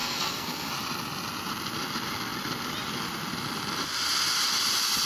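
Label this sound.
firework fountain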